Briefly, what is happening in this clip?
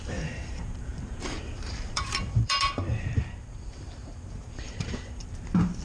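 Metal tools and parts clinking and knocking while a truck wheel hub is being worked on.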